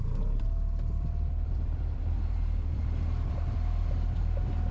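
Boat engine running steadily in gear with a low rumble and a faint steady whine.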